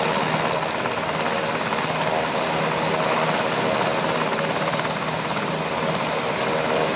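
UH-60 Black Hawk helicopter running steadily on the ground, its twin turboshaft engines giving a steady whine over the rotor noise.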